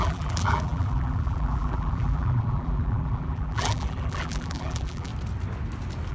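A Rottweiler giving a few short barks, the loudest about halfway through, over a steady low hum.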